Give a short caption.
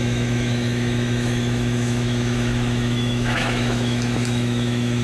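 Steady low electrical mains hum.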